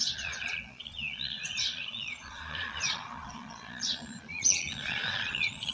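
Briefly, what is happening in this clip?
Many songbirds chirping and calling at once: a dense chorus of quick high chirps and short downward sweeps.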